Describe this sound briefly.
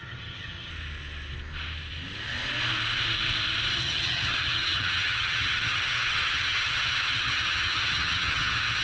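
Arctic Cat Z1 Turbo snowmobile's 1,056cc turbocharged four-stroke engine under way, its pitch rising and falling as the throttle is worked.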